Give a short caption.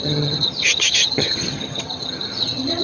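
Insects chirping in grass: a steady, rapidly pulsing high chirp.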